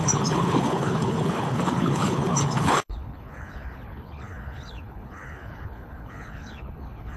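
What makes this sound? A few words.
bird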